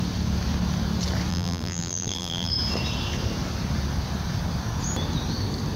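Outdoor ambience: a steady low rumble, with a cluster of short, high whistled chirps about two to three seconds in and a few more near five seconds. A couple of faint clicks.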